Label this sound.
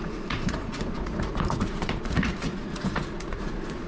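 plastic sheet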